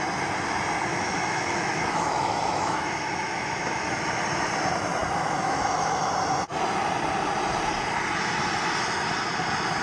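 Hand-held gas torch burning with a steady rushing flame noise as it heats a cracked aluminum boat-hull seam for brazing. The sound drops out for an instant about six and a half seconds in.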